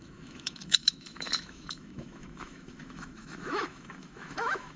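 Rustle and handling of hiking gear, with a few sharp clicks about a second in, then two brief faint calls or voices near the end.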